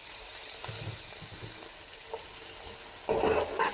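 Chopped onion sizzling steadily in hot oil in a kadhai. About three seconds in, a wooden spatula starts stirring it, scraping and knocking against the pan in quick strokes.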